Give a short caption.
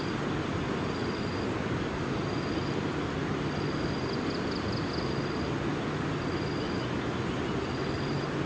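Rainforest insects.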